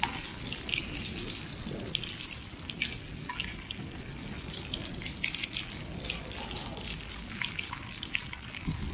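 Wind buffeting the microphone in a snowstorm: a steady low rumble, with scattered sharp ticks throughout and a stronger gust near the end.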